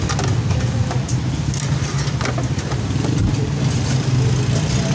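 A steady low motor hum, engine-like, with scattered short clicks.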